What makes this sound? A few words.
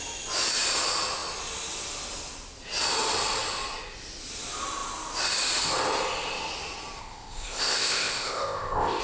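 breathing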